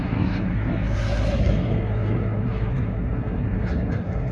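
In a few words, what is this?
traffic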